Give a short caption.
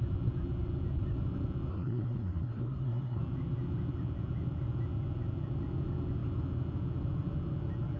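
Steady low rumble of wind buffeting an outdoor webcam microphone, a loud even roar without any pitched engine tone.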